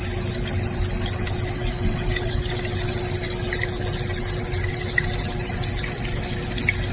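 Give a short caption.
Small tabletop water fountain running: water trickling steadily, with a steady low hum from its submersible pump and a few faint drips.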